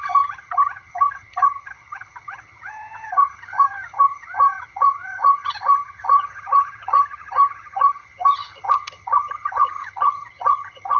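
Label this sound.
animal calls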